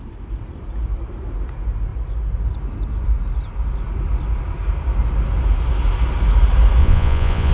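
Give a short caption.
A Kyushu Shinkansen bullet train approaches and passes at speed.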